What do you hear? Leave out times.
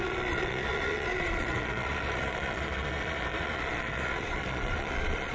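Motorcycle engine running while riding.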